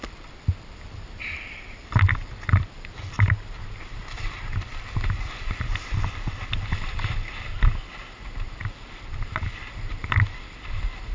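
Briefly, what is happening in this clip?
Snowboard sliding over wet, slushy snow: a steady swishing scrape with a low rumble underneath.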